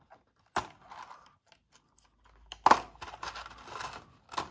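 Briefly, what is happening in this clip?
A stiff clear-plastic blister pack being opened by hand: the plastic clicks and crackles as the card backing is peeled away.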